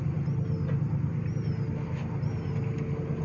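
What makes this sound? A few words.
boat engine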